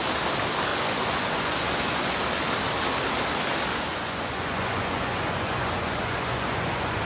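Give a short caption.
Water spilling over a low bedrock ledge into a shallow pool, a steady, even rushing splash.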